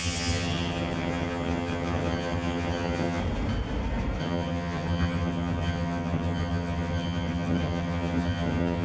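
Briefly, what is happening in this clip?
Two EMD GP38-2 diesel switching locomotives rolling slowly past, their non-turbocharged 16-cylinder engines throbbing, locomotives in poor, worn condition.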